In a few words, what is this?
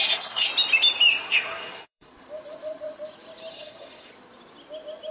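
birds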